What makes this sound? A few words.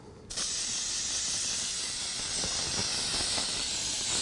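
aerosol spray can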